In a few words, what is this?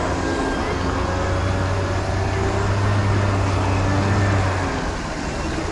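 motor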